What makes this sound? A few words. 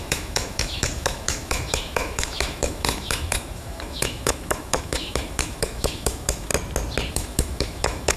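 stone hammer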